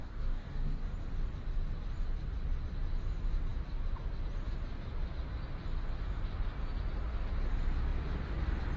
同心園, Miaoli City, Miaoli County - in the Park
Traffic sound, Bird call, The train runs through, Dog sounds
Miaoli City, Miaoli County, Taiwan, 22 March 2017